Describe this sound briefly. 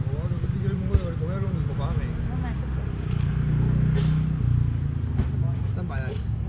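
Voices talking and calling around a busy seafood market stall over a steady low hum.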